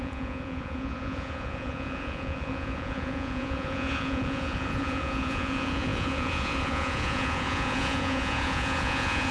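Union Pacific freight train's lead diesel locomotives, three GE and one EMD, running as they approach. A steady engine drone with a held hum grows gradually louder.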